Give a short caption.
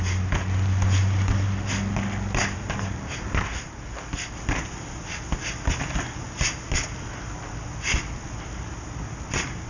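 Gloved punches landing on a hanging Everlast heavy punching bag: sharp thuds in irregular combinations of two to four quick hits, with short pauses between them.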